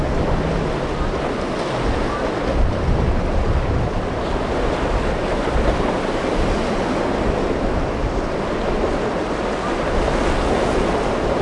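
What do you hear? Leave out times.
Rough surf breaking and churning, with wind buffeting the microphone in gusty low rumbles.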